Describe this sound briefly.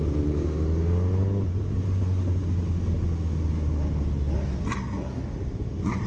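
Motorcycle engine heard from the rider's own bike, repeatedly rising in pitch as it accelerates and dropping back as it eases off or shifts gears, over a constant rush of wind and road noise.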